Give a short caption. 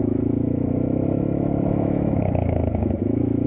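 Geon Dakar GNS300 enduro motorcycle's engine running under throttle as it is ridden.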